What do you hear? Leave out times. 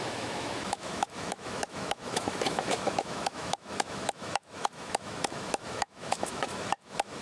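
Wooden pestle pounding chillies in a wooden mortar.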